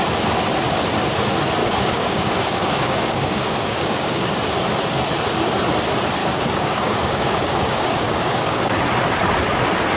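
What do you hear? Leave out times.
Steady rushing of running water, like a stream flowing close by, with no pauses.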